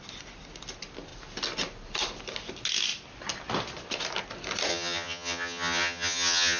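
Paper and tissue paper rustling and crinkling in irregular short bursts, hands handling an envelope and the tissue wrapping of a box's contents.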